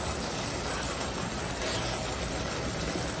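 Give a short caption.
Rice pilaf simmering in a pot on a gas stove: a steady, faint sizzling hiss.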